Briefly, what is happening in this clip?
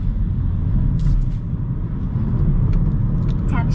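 Steady low road and tyre rumble inside the cabin of a moving Hyundai Kona Hybrid.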